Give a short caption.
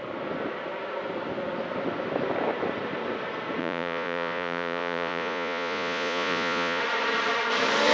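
Rally car engines at high revs on a gravel stage: the pitch climbs and falls with gear changes and lifts as the first car passes.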